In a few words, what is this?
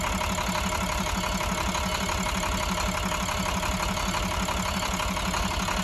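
diesel engine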